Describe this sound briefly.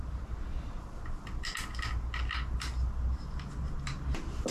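Short, light clicks and taps of small engine parts being handled while a timing housing and its gasket are fitted onto the block's studs.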